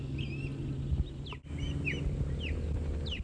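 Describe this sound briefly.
Osprey calling: quick runs of even, high whistled chirps. Before and after them, scattered sharp chirps sound over a low rumble.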